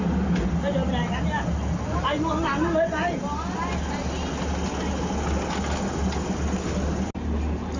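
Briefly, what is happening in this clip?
Steady low hum of a diesel train's engine idling at the platform, heard from inside the carriage.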